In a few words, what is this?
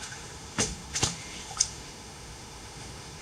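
water splash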